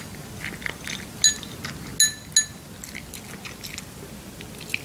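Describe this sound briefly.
Toy poodle eating dry kibble from her bowl: crunching and chewing.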